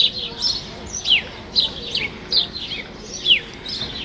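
Small birds chirping over and over: short, falling chirps, about two or three a second.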